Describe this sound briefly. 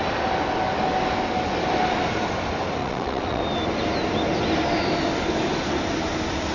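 Boeing 767-300ER's twin jet engines and its tyres on a wet runway during the landing rollout: a steady rush with a faint whine that slowly falls in pitch.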